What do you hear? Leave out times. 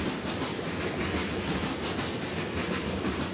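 Freight train tank cars rolling past, steel wheels clicking and rumbling steadily on the rails.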